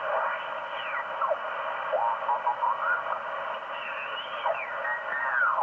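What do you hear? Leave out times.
Shortwave receiver hiss from a Yaesu HF transceiver's speaker on the 15-metre band. Garbled signals slide up and down in pitch as the main tuning knob is turned across them.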